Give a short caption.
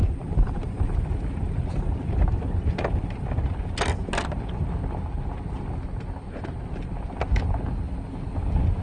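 Boat on a trailer being towed along a gravel road.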